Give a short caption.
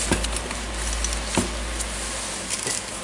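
Hands taking apart a DeWalt DCH273 cordless rotary hammer: scattered clicks and clinks of metal and plastic parts being handled.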